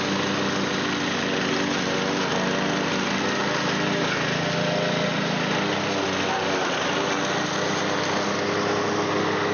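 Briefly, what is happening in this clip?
PowerSmart 209cc single-cylinder four-stroke push mower running under heavy load while mulching thick clumps of plants.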